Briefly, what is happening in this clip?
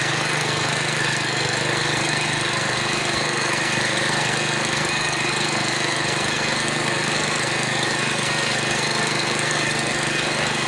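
Mobile Drill Minuteman portable auger drill rig's engine running steadily and loud.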